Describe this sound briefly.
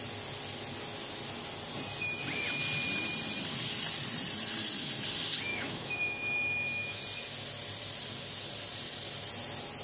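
Camera-guided laser fabric cutter running: a steady hiss of air and fan noise, with short whines and rising and falling tones as the cutting head moves.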